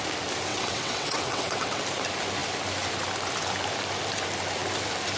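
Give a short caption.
Recorded café ambience mix from the I Miss My Cafe website: a steady rain hiss with a few short clinks of cups scattered through it.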